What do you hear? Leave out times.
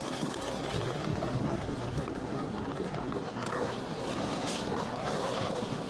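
Steady hiss and scattered crackling from a wood fire burning under an iron kadai of simmering broth.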